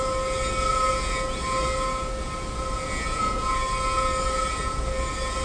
Hitoshi Kojo 'playing' a found object located in the woods next to La Pommerie. Recorded during KODAMA residency August 2009